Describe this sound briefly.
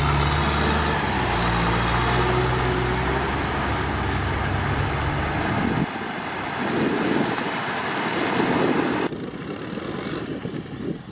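Kubota M6040SU tractor's four-cylinder diesel engine working under load while pulling a rotary cultivator, its pitch rising and falling.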